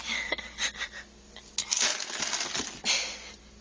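Dry cat kibble rattling and clinking in a metal bowl as it is scooped out by hand and tipped into a plastic container, in two spells of clatter, the longer one from about two seconds in.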